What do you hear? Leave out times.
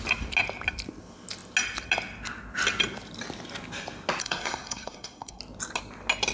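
Metal spoon clinking and scraping against a ceramic plate and bowl in short, irregular clicks, with some chewing.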